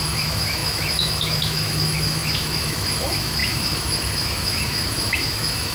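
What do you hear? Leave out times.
Insects trilling steadily in a continuous high-pitched chorus, with scattered short chirps and a faint low hum underneath.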